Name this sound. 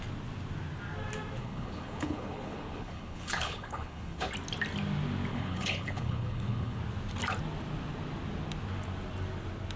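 water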